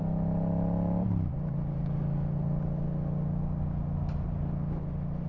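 Motorcycle engine running while riding, with a steady note whose pitch drops about a second in, then holds lower, over low wind rumble.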